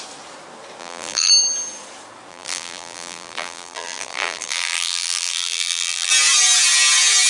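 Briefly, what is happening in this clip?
A few light knocks and a short, loud metallic clank.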